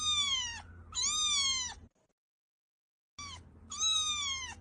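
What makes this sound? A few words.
cat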